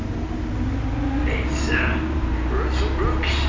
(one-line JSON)
{"title": "Jacksons Ln, Scarborough, UK - gold cup 2022 ... classic s'bike practice ...", "date": "2022-09-16 10:39:00", "description": "the steve henshaw gold cup 2022 ... classic superbike practice ... dpa 4060s clipped to bag to zoom h5 ...", "latitude": "54.27", "longitude": "-0.41", "altitude": "144", "timezone": "Europe/London"}